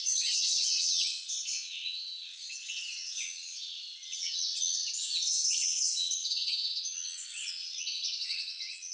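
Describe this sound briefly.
Many small birds chirping and trilling over one another in a high-pitched chorus.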